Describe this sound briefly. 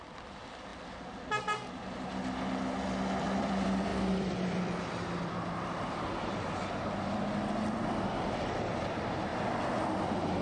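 Heavy trucks passing one after another on a wet road: diesel engines running and tyres hissing on the wet surface.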